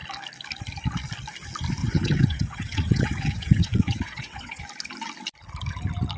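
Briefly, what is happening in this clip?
Egg mixture sizzling in a hot frying pan over a wood fire: a steady high hiss. Low rumbles and thumps come and go over it.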